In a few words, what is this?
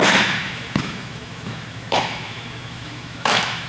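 baseball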